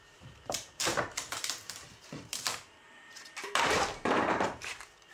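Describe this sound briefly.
Loose pieces of old wood from a cut-out subfloor being handled and tossed aside: a series of irregular wooden knocks, clatters and scrapes.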